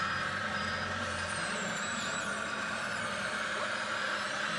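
Scale RC construction models working: a steady whine of electric motors and gears, with a low engine hum from a sound module. A short high beep repeats, like a reversing warning, and a higher whine wavers up and down in the middle.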